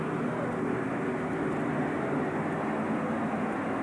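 Super stock pulling tractor's turbocharged diesel engine running flat out under load as it drags the weight sled, a loud, steady drone.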